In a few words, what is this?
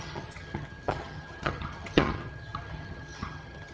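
cricket ball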